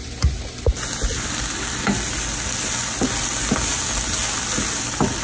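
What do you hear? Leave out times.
A utensil knocks and scrapes as shredded cheese is mixed into mashed potatoes in a bowl.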